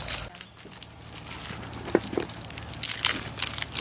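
KitKat chocolate bar wrapper and its inner foil being torn open and crinkled by hand: repeated crackly rustles, with a short lull about half a second in.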